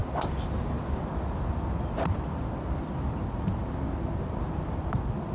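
Golf club striking balls: two sharp cracks about two seconds apart, then three fainter clicks of further strikes, over a steady outdoor hiss.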